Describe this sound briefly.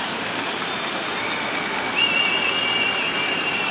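Steady hiss of a large crowd out in the rain.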